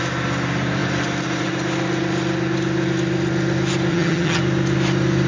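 An engine running steadily at a constant speed. About three and a half to four and a half seconds in come a few short crunching scrapes of rotten wood being picked out of a windmill sail timber.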